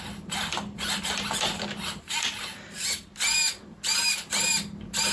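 Small hobby servos in an RC Bobcat skid-steer loader whining in short bursts as its loader arm and bucket are jogged from the transmitter. The whines are faint and brief at first. From about halfway through they come about twice a second, each one rising and then falling in pitch.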